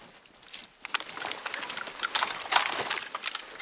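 Soldiers moving: footsteps and the rattle and knock of carried gear, a busy run of short clicks and knocks starting about a second in.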